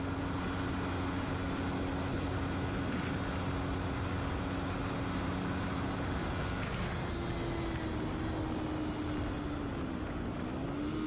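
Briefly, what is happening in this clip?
Beta RR 125 LC enduro motorcycle engine running at steady revs under a constant rush of noise.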